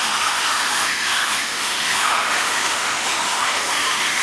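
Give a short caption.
A garden-hose spray gun jetting water onto muddy horse boots on a rubber mat.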